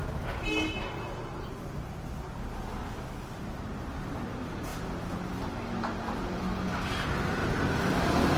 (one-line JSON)
{"title": "Zhongzheng Rd., 淡水區, New Taipei City - Entrance to traditional markets", "date": "2012-04-04 06:27:00", "description": "Entrance to traditional markets, Road around the corner, Discharge, Small alley, Traditional Market, Traffic Sound\nSony PCM D50", "latitude": "25.17", "longitude": "121.44", "altitude": "18", "timezone": "Asia/Taipei"}